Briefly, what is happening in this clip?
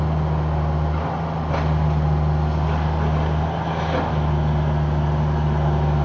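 Cat 304 mini excavator's diesel engine running steadily under working load.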